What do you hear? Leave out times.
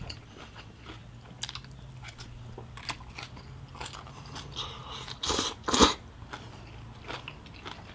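A person chewing and crunching fresh leafy food close to the microphone: irregular wet crunches and mouth sounds.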